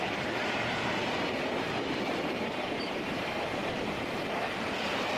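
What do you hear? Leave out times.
EMD G22-CU diesel-electric locomotive passing close with its diesel engine running.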